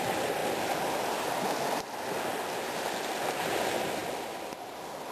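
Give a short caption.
Small waves washing up and back over a sandy beach at the water's edge.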